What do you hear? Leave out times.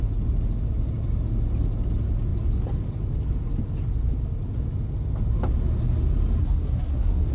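A Jeep running along a rough dirt track, heard from inside the cabin: a low, steady drone of engine, drivetrain and tyres.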